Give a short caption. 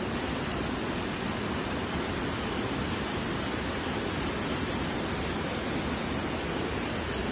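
Curug Lawe, a tall waterfall, falling onto rocks: a loud, steady, dense rush of water.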